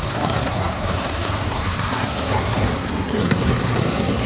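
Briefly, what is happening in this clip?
Rokuhan Z-scale model steam locomotive and tender running laps of the track: a steady whir and fine rattle from its tiny motor, gears and wheels on the rails.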